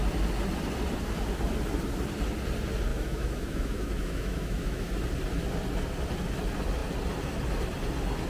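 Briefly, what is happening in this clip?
Steady rushing of an artificial waterfall cascading down a rock face.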